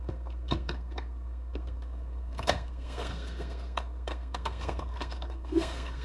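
Light clicks, taps and scrapes of hands handling and fitting together painted foam model pieces, with one sharper tap about two and a half seconds in, over a faint steady low hum.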